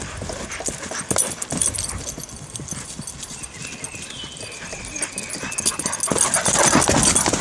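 A Great Dane's footfalls thudding on a dry lawn and bare dirt as it runs at full gallop, loudest about six and a half seconds in as it passes close by.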